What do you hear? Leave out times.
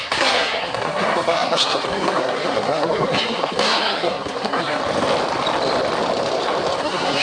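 Skateboard wheels rolling over a tiled floor, with a handful of sharp clacks and thuds as the board is popped and landed.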